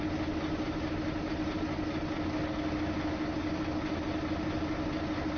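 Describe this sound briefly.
Mercedes-Benz Actros six-cylinder truck diesel engine idling steadily while a diagnostic tester cuts its cylinders out one at a time. The engine has a noise that is being traced cylinder by cylinder, and the mechanic later pins it on cylinder six.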